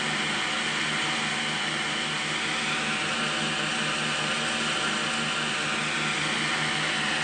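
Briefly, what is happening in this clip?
Belt-driven wheat flour mill (chakki) running, driven by a 20 HP electric motor: a steady hum with a dense grinding whir, and a high whine that slowly sinks and rises in pitch a couple of times.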